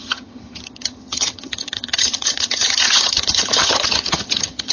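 Plastic trading-card pack wrapper being crinkled and torn open: scattered crackles at first, building to a dense, loud crinkling through the middle.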